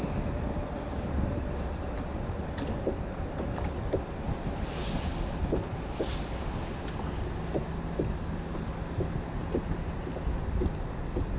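Wind rumbling on the microphone, with faint light ticks about once a second and a couple of soft hisses in the middle.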